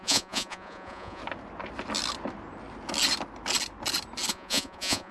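Hand ratchet clicking as the screws holding down the engine's top cover are undone: a few quick strokes at first, a pause, then an even run of about three clicks a second from about three seconds in.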